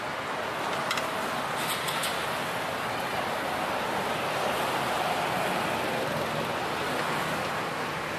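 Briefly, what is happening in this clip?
Steady street traffic noise.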